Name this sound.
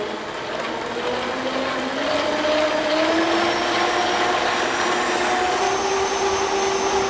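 stand mixer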